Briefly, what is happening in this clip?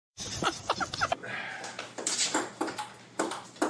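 Table tennis ball clicking against a paddle and a small table tennis table in an irregular rally.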